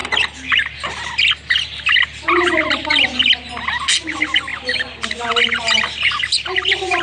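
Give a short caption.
Exhibition budgerigars chattering: a dense run of rapid chirps and squawks, with lower sliding warble notes at times.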